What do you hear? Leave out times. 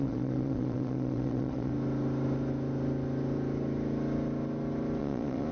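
Stock car's V8 engine running hard at a steady high pitch, heard from inside the cockpit at speed.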